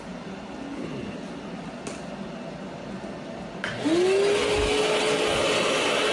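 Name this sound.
vacuum cleaner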